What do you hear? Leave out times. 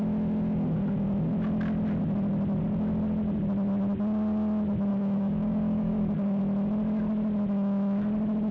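A live noise-rock band dominated by a heavily distorted bass droning a riff that rocks back and forth between two close low notes. The sound is loud enough to overload the small camera microphone, so the other instruments come through faintly.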